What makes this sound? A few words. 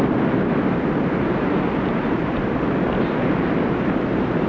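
surf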